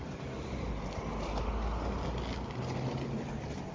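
Wind buffeting a phone's microphone outdoors: a steady low rumble and rushing noise with no clear events.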